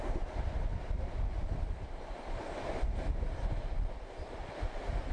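A steam-hauled passenger train in motion, its rumble heard from on board with heavy wind buffeting the microphone.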